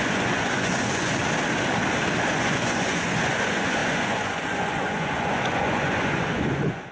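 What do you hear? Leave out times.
E7 series Shinkansen bullet train passing at high speed without stopping.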